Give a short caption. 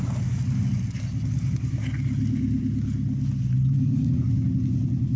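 Jeep Grand Cherokee WJ's engine running under load as the 4x4 drives slowly over soft, muddy ground.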